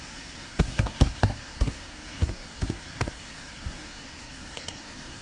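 Typing on a computer keyboard: about eight keystrokes in quick, uneven succession as a short word is typed and entered. Near the end come two light clicks of a computer mouse.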